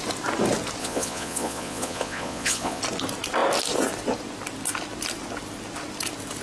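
Close-miked eating sounds from a person biting and sucking on a shrimp coated in chili sauce: small wet clicks and crunches, with a louder sucking, smacking run about three seconds in.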